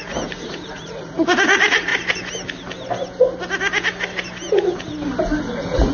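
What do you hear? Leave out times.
Child giggling in three short bouts of rapid, breathy pulses.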